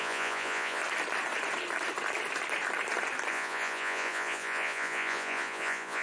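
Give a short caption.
Audience applauding: dense, steady clapping from a roomful of people that starts at once and keeps up without a break.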